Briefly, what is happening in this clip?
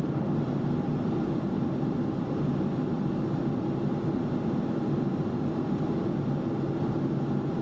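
Steady cabin noise of a Boeing 737-800 airliner in flight: the even drone of its CFM56 jet engines and the airflow over the fuselage, with a thin steady tone above it.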